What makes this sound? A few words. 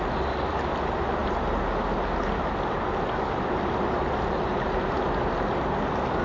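traffic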